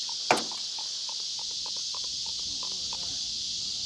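Steady high-pitched chorus of insects, with one sharp knock about half a second in.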